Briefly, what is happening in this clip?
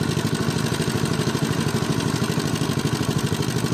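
Engine of a shallow-tube-well irrigation pump running steadily, with water gushing out of the pump's outlet.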